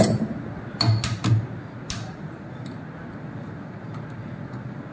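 Metal clicks and clinks of a spanner and steel pipe fittings being handled on a diesel injection pump: a cluster of clicks at the start, three sharp clinks about a second in and one more about two seconds in.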